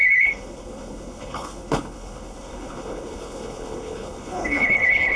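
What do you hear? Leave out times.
Telephone ringing.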